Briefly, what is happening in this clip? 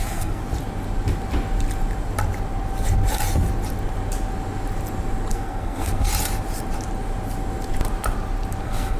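Kitchen knife cutting raw chicken wings apart on a wooden cutting board: irregular knocks of the blade against the wood, a few louder chops among them, over a faint steady hum.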